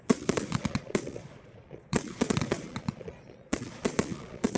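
Fireworks display: aerial shells bursting overhead with sharp bangs, going off in three rapid volleys of several reports each.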